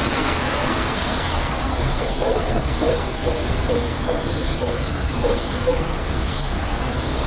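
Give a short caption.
Insects trilling in a steady high-pitched chorus.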